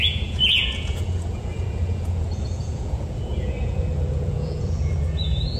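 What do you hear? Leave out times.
Songbird singing.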